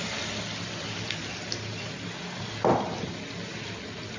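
Diced potatoes frying in a deep pan of hot olive oil for a Spanish potato tortilla: a steady sizzle that slowly dies down. A single sharp knock a little under three seconds in is the loudest sound.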